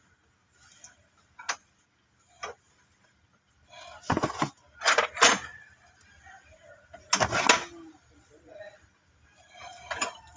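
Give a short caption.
A socket wrench clinking and clanking against metal parts in the engine bay while the aircon belt idler adjuster bolt is being loosened. There are several separate knocks and short rattles, with quiet stretches between them.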